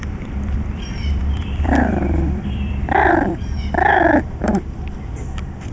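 A dog giving a short series of pitched, whining yelps: a fainter one about one and a half seconds in, two louder ones about a second apart, then a brief one near the end.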